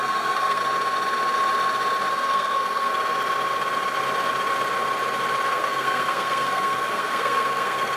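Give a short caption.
Lodge & Shipley metal lathe running under power feed, its tool taking a cut along a steel shaft and turning it down to size. A steady high-pitched whine rides over the machine's running noise.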